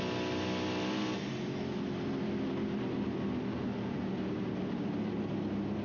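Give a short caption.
Race car engine heard from inside the cockpit, idling with a steady low rumble.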